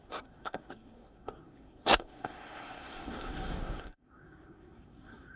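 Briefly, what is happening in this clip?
Many short bird calls repeat over and over, like a flock calling.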